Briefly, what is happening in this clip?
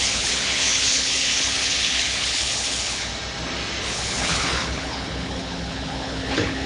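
Brother CNC vertical machining centre running a cut: a loud steady hiss over a steady machine hum.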